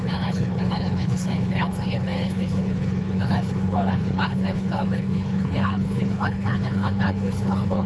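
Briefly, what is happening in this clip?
Tractor engine running steadily, heard from inside the cab as a loud, constant low drone.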